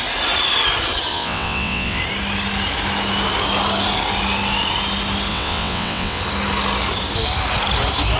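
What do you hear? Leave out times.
Electric 1/10 scale Tamiya TT-01/TT-02 RC cars running on tarmac, their motors whining up and down in pitch as they accelerate and slow through the corners.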